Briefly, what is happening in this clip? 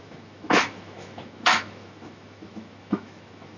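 A few sharp clicks and knocks of the plastic fermenting bucket and its lid being handled.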